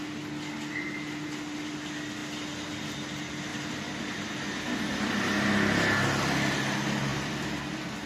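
A motor scooter passes along the wet road about five seconds in: its engine and tyre hiss swell and then fade over roughly three seconds, over a steady hiss of light rain. A constant low hum runs underneath.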